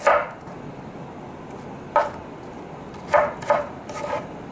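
Kitchen knife slicing peeled apple on a wooden chopping board: separate knocks of the blade on the board, one just after the start, one about two seconds in, a quick pair a little later and softer taps near the end.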